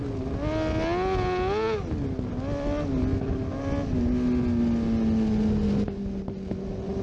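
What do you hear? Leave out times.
600cc motorcycle engine of a micro sprint car at race pace, heard from the cockpit: the revs climb and fall again and again as the car is driven through the turns.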